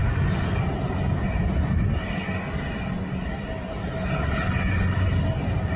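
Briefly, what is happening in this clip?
Jet aircraft engine noise carrying across the airfield as a steady low rumble.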